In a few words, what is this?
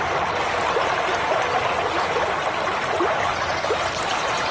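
river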